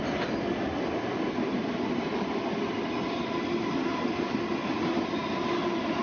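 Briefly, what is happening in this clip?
Queensland Rail electric multiple-unit passenger train moving alongside the platform.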